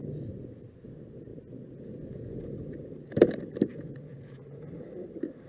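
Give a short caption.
Steady low rush of wind and water against a plastic kayak.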